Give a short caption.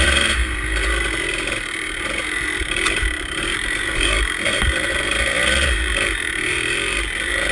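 Kawasaki KDX two-stroke dirt bike engine running under load, its pitch rising and falling continually as the throttle is worked over rough, muddy trail, heard from the rider's own position.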